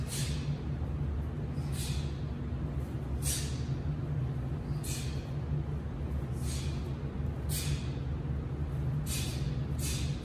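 Martial artists performing a taekwondo form at full speed: a sharp, short swish with each punch and block, about one every second or so, over a steady low hum.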